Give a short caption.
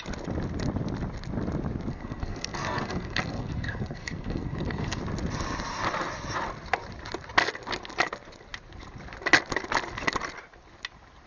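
Mountain bike rolling downhill on a dirt singletrack, heard from a camera mounted on its frame: steady tyre noise on the dirt with frequent sharp clicks and knocks as the bike goes over bumps.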